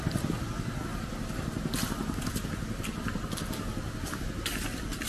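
Footsteps on a pavement strewn with dry fallen leaves, giving short crisp crunches at uneven spacing, over a steady low rumble.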